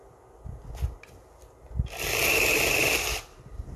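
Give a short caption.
Brushless battery-powered 6-inch mini chainsaw running in three short bursts.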